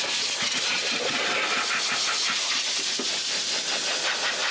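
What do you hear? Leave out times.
Compressed-air blow gun on a workshop air line, blowing a long, steady hiss into a car's wheel well to drive out water left from steam cleaning.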